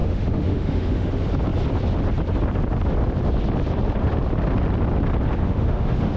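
Loud, steady wind buffeting the microphone, with rushing water beneath it.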